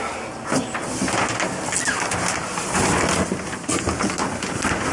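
Heavy 6-mil plastic sheeting crinkling and rustling as a person pushes through a zippered containment doorway, with scattered crackles and a louder stretch about three seconds in.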